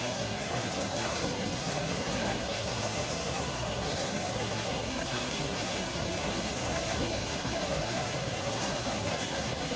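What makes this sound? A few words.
freight train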